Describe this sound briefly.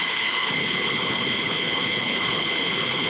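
F-15E Strike Eagle jet engines running at idle: a steady high-pitched turbine whine over a rushing hiss.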